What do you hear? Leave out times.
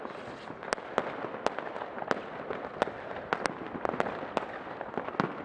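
Many fireworks going off across a town at once.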